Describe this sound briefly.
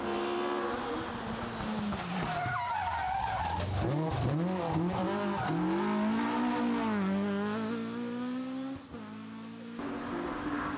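Race car engines driven hard on a hillclimb course, the revs climbing and dropping sharply again and again as the driver changes gear and lifts off for corners.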